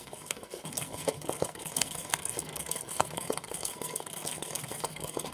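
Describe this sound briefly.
Sewing machine stitching fast during freehand satin-stitch embroidery: a dense, even run of rapid needle strokes.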